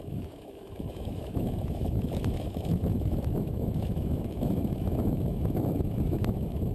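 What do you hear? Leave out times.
Wind rushing over the microphone of a camera on a mountain bike riding a dirt track, mixed with tyre rumble and a few sharp clicks.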